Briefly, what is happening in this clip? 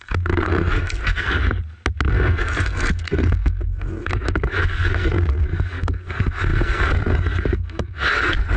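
A telemark ski sliding over snow, heard from a camera mounted on the ski itself: a steady rushing hiss and scrape with a deep rumble of wind and vibration.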